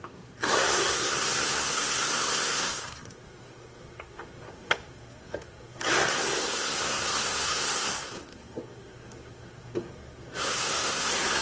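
A power ratchet runs in three bursts of about two seconds each, turning out the bolts that hold the EGR cooler's connection on a Volvo D13 engine. A few light clicks come between the bursts.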